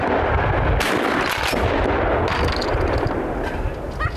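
Pump-action shotgun fired at clay targets: sharp reports about a second in and again shortly after, over a steady low rumble.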